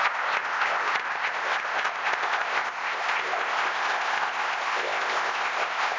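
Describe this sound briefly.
A large stadium crowd applauding.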